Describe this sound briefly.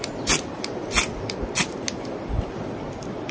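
Sharp scrapes of a ferro rod being struck to throw sparks into a dry grass tinder bundle, about eight strikes at uneven intervals, until the tinder catches.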